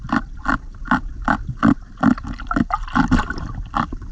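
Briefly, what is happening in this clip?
Underwater sound through a camera's waterproof housing: a low wash of water, a lone click.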